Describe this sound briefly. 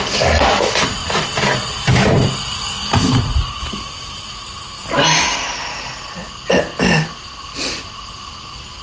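Handling noise: a string of clicks, knocks and plastic rustling as a plastic-wrapped item and the phone are handled.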